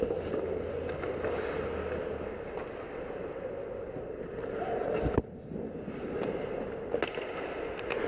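Ice hockey play heard from inside the goal net: skates scraping and cutting on the ice and sticks clattering, with one sharp, loud knock about five seconds in and a few lighter clicks near the end.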